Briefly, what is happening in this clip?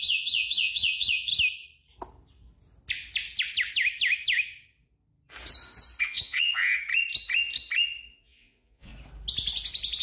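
Black-winged myna (jalak putih) singing loudly.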